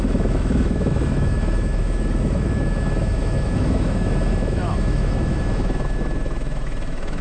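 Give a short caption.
Airbus H125 helicopter heard from inside the cockpit on approach: steady rotor and turbine noise with a thin, steady high whine.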